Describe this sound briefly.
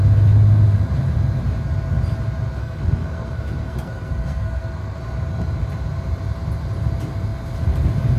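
Cabin noise inside a moving Mercedes-Benz Citaro C2 G articulated bus.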